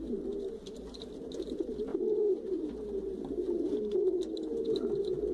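Domestic pigeons cooing in a loft, several voices overlapping into a steady low cooing that runs without a break.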